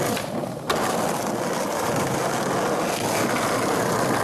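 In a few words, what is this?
skateboard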